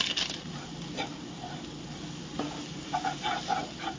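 Spice paste frying in oil in a non-stick kadai with freshly added Kashmiri chilli powder. It crackles and sizzles at the start, then a wooden spatula stirs and scrapes it across the pan in a few short strokes in the second half.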